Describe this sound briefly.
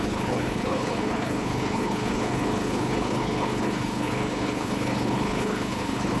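Small DuroMax gasoline engine running steadily, driving the hydraulic pump of a jet-engine starter rig.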